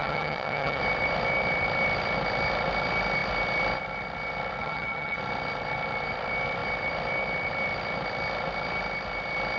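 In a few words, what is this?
alarm clock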